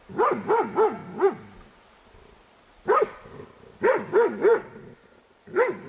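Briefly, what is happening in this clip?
A dog barking in repeated bursts of one to five sharp barks, with short pauses between bursts, alarm-barking at the white sheet-draped 'ghost' figures of a temperament test.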